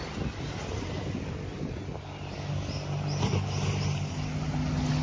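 Steady low drone of a boat's engine out on the water. A second, higher hum joins about four seconds in.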